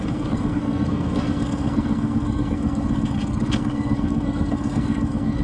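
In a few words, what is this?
outboard motor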